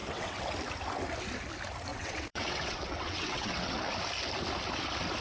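Water splashing and sloshing around legs wading through a shallow river in waders, an irregular run of small splashes. After a brief break a little under two and a half seconds in, the splashing is louder and hissier.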